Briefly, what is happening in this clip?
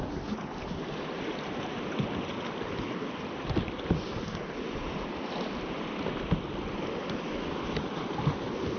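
River rapids rushing and splashing around a small inflatable raft, a steady whitewater rush with occasional thumps and wind on the microphone.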